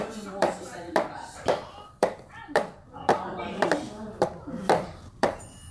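A steady beat of sharp taps, about two a second, with a quiet voice in between.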